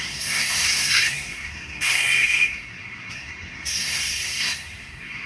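Freight train of covered grain hoppers rolling past with a steady rumble, its wheels squealing in three high-pitched bursts about a second apart.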